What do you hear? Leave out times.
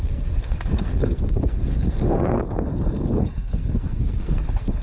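Downhill mountain bike descending a dirt and gravel trail: tyres rolling and crunching over the ground, the bike rattling and knocking unevenly over bumps, with wind rushing over the camera microphone.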